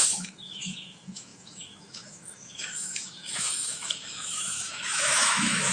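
Open-air ambience: birds chirping over a steady high insect trill. A brief loud rustle or knock comes right at the start, and a motor vehicle is heard approaching near the end.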